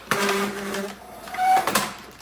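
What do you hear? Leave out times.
Plastic toy packaging crinkling and crackling as it is handled and pulled at by hand, with irregular clicks and rustles.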